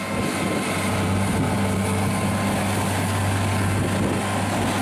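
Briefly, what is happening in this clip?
The four-cylinder turbo diesel of a 2008 John Deere 317 skid steer loader running at a steady pitch as the machine drives and turns on gravel.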